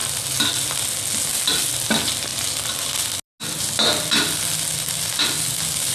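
Onion, ground chilli paste and sliced red chillies sizzling in oil in a wok, with a metal spatula scraping and tapping against the pan as it stirs them. The sound cuts out for a moment about three and a half seconds in.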